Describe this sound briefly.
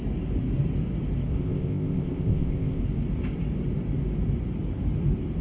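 Jet airliner cabin noise during descent: a steady low rumble of engines and airflow heard from inside the cabin, with a couple of faint ticks.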